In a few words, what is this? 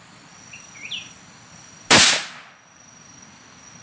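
gunshot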